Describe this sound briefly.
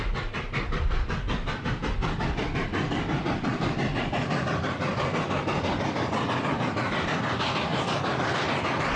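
Sound of a steam locomotive running with a freight train.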